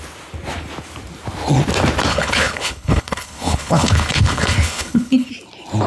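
Dachshund chewing and tugging at a plush corduroy toy: two runs of quick gnawing clicks and fabric rustling, about one and a half seconds in and again about three and a half seconds in, with a brief pitched sound near the end.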